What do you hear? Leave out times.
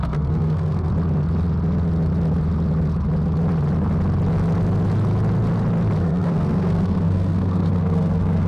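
KTM 390 Adventure's single-cylinder engine running at a steady cruising pace, its note hardly changing.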